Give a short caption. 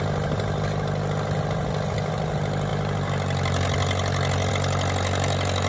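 Engine of a 310B tractor loader-backhoe running steadily while its backhoe and front loader are worked.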